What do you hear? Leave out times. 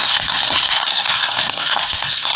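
Seasoning of curry leaves and cut aromatics sizzling in hot oil in a small pan.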